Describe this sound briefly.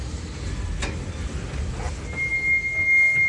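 Doors of an 81-717.5M metro car opening at the platform.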